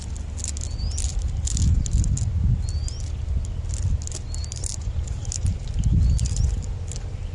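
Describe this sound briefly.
Crackling and rustling of a wet mesh fishing net and debris being picked through by hand, with a few muffled low bumps.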